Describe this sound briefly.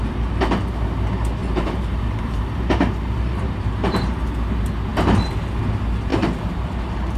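JR West 223 series electric train running at speed, heard from behind the driver's cab window: a steady low rumble with frequent sharp clacks from the wheels on the track.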